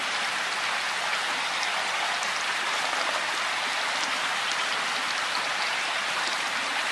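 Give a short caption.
Steady rain falling in a forest: an even hiss of rainfall with scattered single drops ticking.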